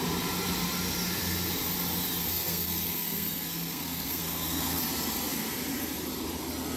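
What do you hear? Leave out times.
Diesel engines of a South Western Railway Class 159 multiple unit running with a steady low drone as the train moves along the platform.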